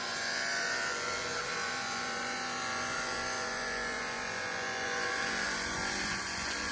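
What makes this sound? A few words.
grinder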